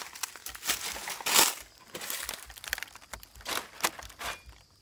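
Large dry fallen leaves crackling and rustling as they are handled and pushed aside, in an irregular run of crisp crunches, loudest about one and a half seconds in.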